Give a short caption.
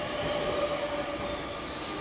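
Tokyu electric train's early VVVF inverter and traction motors whining over the running noise: one steady tone slowly falling in pitch while the sound gradually fades.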